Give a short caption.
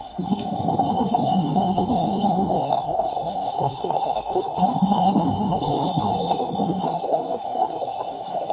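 Scuba diver's breathing heard underwater.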